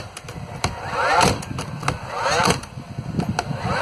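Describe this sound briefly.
Hammer driving nails home in 2x4 framing lumber.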